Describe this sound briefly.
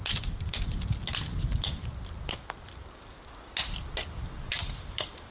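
Hatchet chopping into a leaning fallen tree trunk.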